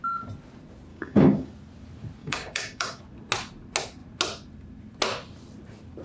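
Plastic wall rocker light switches flipped one after another: seven sharp clicks over about three seconds, coming after a single dull thump about one and a half seconds in.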